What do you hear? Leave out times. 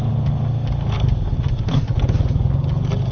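2021 Honda Foreman Rubicon 520 ATV's single-cylinder engine running steadily under load while its Kolpin X-Factor plow blade pushes and scrapes through heavy snow.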